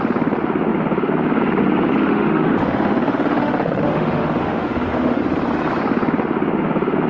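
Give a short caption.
Military helicopter in flight, its rotor and engines running steadily with slow swells in level.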